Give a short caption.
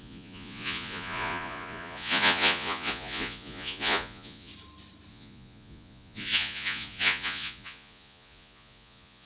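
Rustling and light knocks of hands handling cardboard packaging and plastic-bagged flat-pack furniture parts, in several short bursts. Under it runs a steady, faint high-pitched tone.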